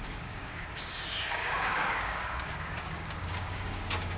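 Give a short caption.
Cabin noise inside a moving vehicle: a steady mix of engine and tyre noise while driving, with a couple of brief knocks.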